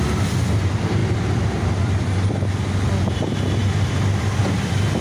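Steady low wind rumble on the microphone and a running vehicle engine, recorded from a vehicle moving along a flooded road.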